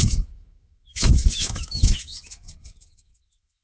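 Hands rubbing and scrunching a man's hair in quick, rough strokes during a vigorous head massage. The strokes pause briefly, start again, fade, and stop abruptly a little after two and a half seconds in.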